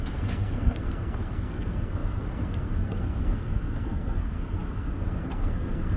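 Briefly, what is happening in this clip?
City street traffic at a busy intersection: a steady low rumble of cars and vans.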